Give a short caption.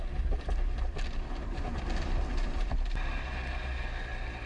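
Husqvarna TX300 two-stroke dirt bike engine running while riding a trail, under heavy wind rumble on the helmet-camera microphone.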